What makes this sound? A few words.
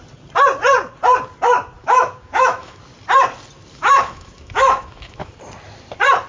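dog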